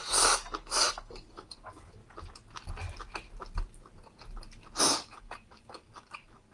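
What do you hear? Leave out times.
Close-miked chewing of chewy stir-fried gopchang (intestines): dense soft wet smacking and clicking.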